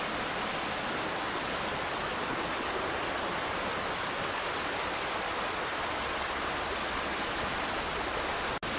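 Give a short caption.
Loud, steady rushing noise of water, even and unbroken.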